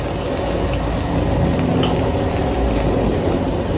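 Chicken wings sizzling on the grate of a charcoal kettle grill, with a few light clicks of metal tongs as a wing is turned, over a low steady rumble.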